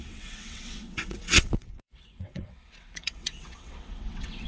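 Handling noise from fitting well pipes and metal hose clamps onto a cast-iron jet pump: a few sharp clicks and knocks, the loudest between one and two seconds in, then lighter clicks as locking pliers work a clamp.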